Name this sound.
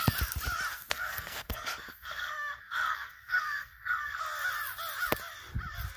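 crow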